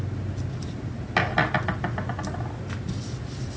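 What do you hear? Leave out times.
Paper and stickers being handled on a planner page.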